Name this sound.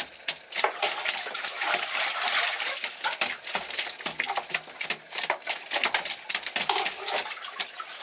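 water splashing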